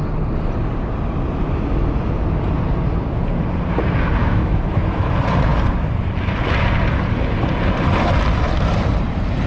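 A small service van drives slowly, weaving through a cone course, its engine and tyre noise under heavy wind rumble on the microphone. Several louder swells of noise come in the second half.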